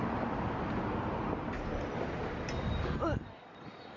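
Loud, steady outdoor street noise with a low traffic rumble. A brief voice sounds just after three seconds in, then the sound drops abruptly to a quieter indoor background.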